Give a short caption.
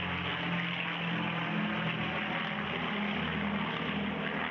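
Avro Lancaster's four Rolls-Royce Merlin V12 engines droning steadily during a fly-past overhead. The drone's pitch shifts slowly.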